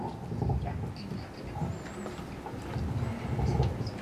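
Low room noise in a meeting hall during a lull: indistinct rumbling and shuffling, with a brief faint high whistle about two seconds in.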